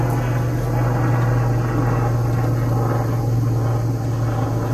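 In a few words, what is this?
engine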